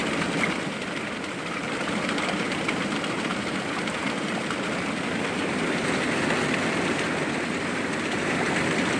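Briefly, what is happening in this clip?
Small waterfall pouring onto rocks and a shallow pool close by: a loud, steady rush and splash of falling water.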